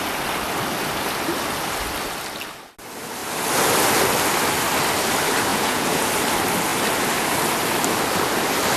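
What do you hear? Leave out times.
Small waves washing in over a rocky shore, a steady hiss of moving water.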